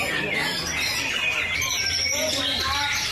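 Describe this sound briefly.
Several caged white-rumped shamas (murai batu) singing at once in a contest: a dense tangle of short whistles and chirps, over the murmur of a crowd.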